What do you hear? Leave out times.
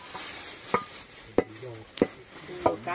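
Dry smoked meat being handled on a bamboo slat rack: a crisp rustling and crackling.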